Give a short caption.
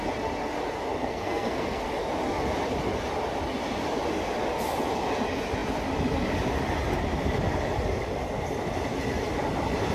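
Passenger train coaches passing at speed close by.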